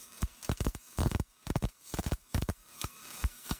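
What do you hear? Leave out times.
MIG welding arc on aluminium, fusing an aluminium insert into an aluminium horseshoe: a crackling hiss broken into irregular spurts and sharp pops.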